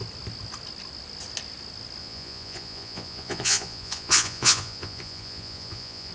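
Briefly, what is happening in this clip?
Small Torx screws being backed out of an impact driver's housing with a hand ratcheting screwdriver: scattered light ticks.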